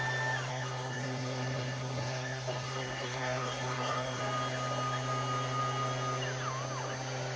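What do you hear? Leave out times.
CNC 3040 desktop router cutting: a steady low hum under the whine of its stepper motors.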